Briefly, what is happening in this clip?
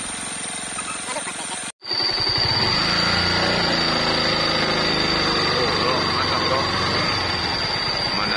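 A small motorcycle engine running on a ride, its pitch rising and falling with the throttle.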